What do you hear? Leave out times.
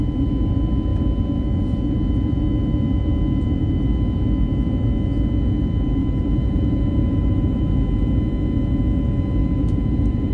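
Airbus A321neo's CFM LEAP-1A turbofan engines running at climb power after takeoff, heard inside the cabin as a loud, steady roar with a steady high whine above it.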